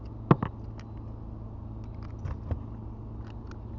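Metal tool handling as a 5/16 in socket is fitted to a cordless drill: one sharp click about half a second in, then a couple of light knocks, over a steady low hum.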